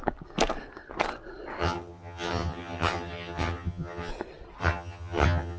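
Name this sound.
footsteps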